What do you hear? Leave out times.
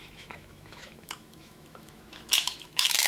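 Biting into a hard-shell taco.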